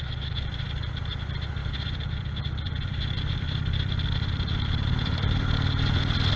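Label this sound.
motorcycle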